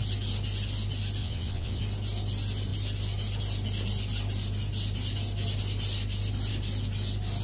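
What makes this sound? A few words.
knife sharpening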